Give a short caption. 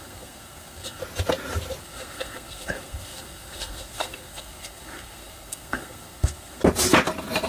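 Small parts and tools being handled during bench work on an enlarger's wiring.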